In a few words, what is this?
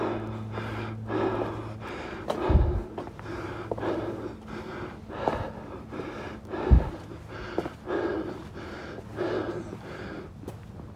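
breathing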